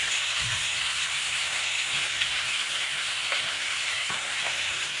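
Young jackfruit pieces sizzling steadily in hot oil in a metal kadai, with a soft low thump about half a second in and a few faint pops.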